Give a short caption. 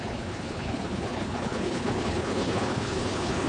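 Hurricane wind and rain.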